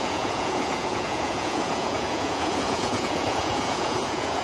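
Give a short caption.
Argo Wilis diesel-hauled passenger express approaching and passing close at speed.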